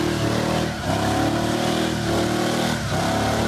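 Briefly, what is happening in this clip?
Chevrolet Silverado's 6.0-litre V8 held at high revs through a burnout while the rear tyres spin.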